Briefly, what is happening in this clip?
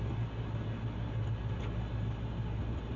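Close-miked eating with the fingers: chewing and small mouth clicks throughout.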